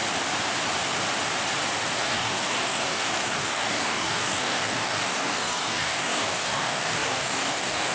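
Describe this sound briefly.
Waterfall: water spilling over a wide, tiered cascade of many small falls into pools, a loud, steady rushing without let-up.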